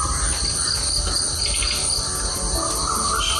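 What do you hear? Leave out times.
Insects trilling steadily in high, evenly repeating pulses, with a few short bird chirps.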